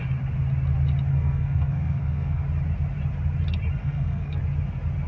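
Low, steady drone of a bus engine and road rumble, heard from inside the moving bus.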